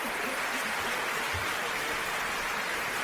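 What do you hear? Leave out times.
Theatre audience applauding steadily, an even clatter of many hands.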